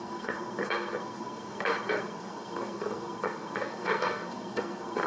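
Hands patting a paper towel down over rehydrated sweet potato slices on a ceramic plate: a run of soft, irregular taps, with the plate lightly knocking on the granite countertop.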